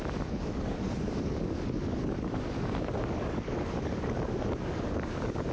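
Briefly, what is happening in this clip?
Steady wind noise buffeting the microphone of a camera on a moving car, a low rumble mixed with the car's road noise.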